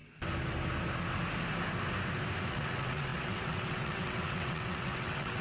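Chevy pickup's 6.6 L Duramax V8 turbodiesel coming on abruptly about half a second in and then running at a steady idle, with a faint steady whine over the engine.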